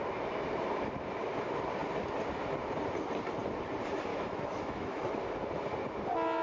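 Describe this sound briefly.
A train running, heard from on board: a steady rumble with wheels clicking over the rail joints.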